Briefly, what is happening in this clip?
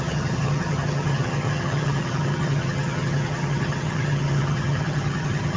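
Jeep Wrangler Rubicon engine idling steadily.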